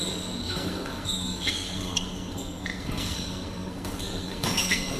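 Badminton rally: sports shoes squeaking repeatedly on the court mat, with sharp racket strikes on the shuttlecock, over a steady low hum in a large hall.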